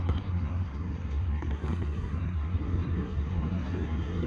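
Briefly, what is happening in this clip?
Steady low outdoor rumble with no clear foreground sound.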